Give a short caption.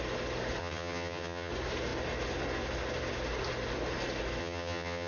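Raw soap batter pouring in a thin stream from a plastic jug into a plastic soap mould, over a steady background hum. A few small clicks.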